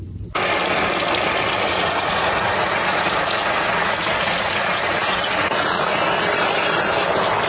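Handheld shower head spraying water onto skin and wet hair: a steady rush of water that starts suddenly about half a second in.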